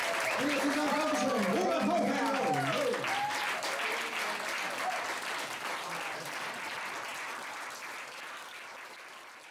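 Audience applauding, with voices calling out over the clapping in the first three seconds or so; the applause then slowly fades away.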